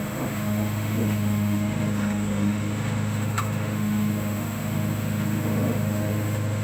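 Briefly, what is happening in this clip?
Two puppies play-wrestling in grass, heard only as faint scuffles and a few brief small sounds over a steady low machine hum.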